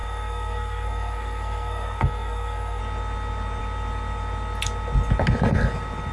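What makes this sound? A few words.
hum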